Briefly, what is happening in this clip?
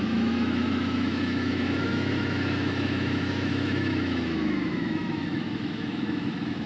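Quad bike (ATV) engines running over rough ground at changing throttle, their pitch rising and falling as they accelerate and ease off.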